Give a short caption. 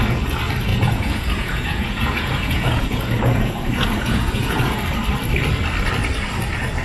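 Steady rushing noise with a few faint small ticks.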